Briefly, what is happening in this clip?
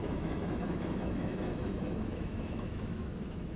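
Freight train cars rolling past through a level crossing.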